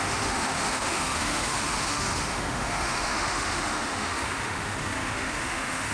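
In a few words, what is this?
traffic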